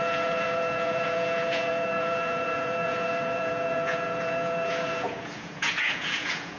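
Steady electric whine from a CNC router machine at rest after a cut, cutting off abruptly near five seconds in. A short clatter of knocks and clicks follows.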